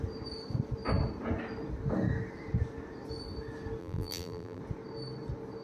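Soft, scattered rustling and handling of gown fabric as sleeves are fitted, over a faint steady hum.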